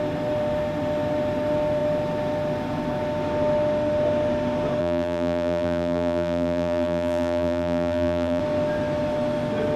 Teleferik (Gondola), Istanbul
The Teleferik is a gondola that passes of Macka Park